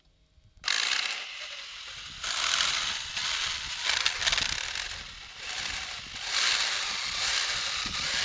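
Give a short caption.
Arrma Outcast 4S RC truck's brushless drivetrain run in bursts with the truck held off the ground and the wheels spinning free, grinding and crunching from the broken rear differential.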